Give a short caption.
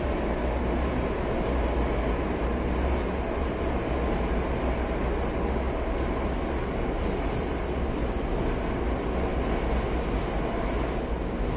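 Madrid Metro Serie 5500 train running, heard from on board.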